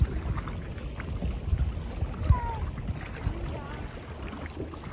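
Sea water splashing and lapping around a swimmer doing breaststroke, with wind gusting on the microphone.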